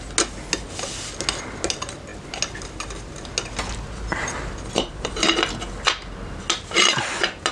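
Sharp metallic clinks and taps of a wrench and loose bolts against the metal clutch cover of a Honda CR125 as the cover bolts are undone and the cover is worked loose. The clicks are sparse at first and come thicker and louder in the second half.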